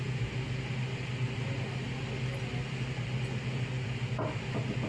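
Steady low kitchen hum, with a single sharp knock about four seconds in.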